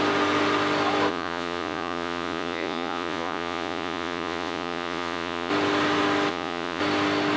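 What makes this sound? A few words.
packing machine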